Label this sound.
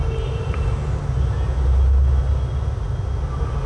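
machine rumble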